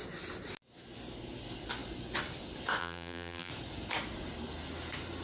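A few light taps and clicks from a wooden rolling pin and hands working and lifting thin rolled paratha dough, the loudest about three seconds in, over a faint steady hiss.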